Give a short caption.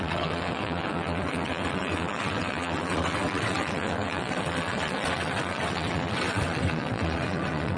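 Steady street noise with a train rumbling along its track, most likely one of Yuen Long's street-running light rail trains passing.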